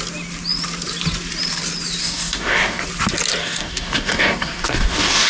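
Rustling of reeds and grass with scattered light knocks as a hand works through bankside vegetation beside a wooden canoe. The rustling gets louder near the end, and a couple of faint bird chirps come early on.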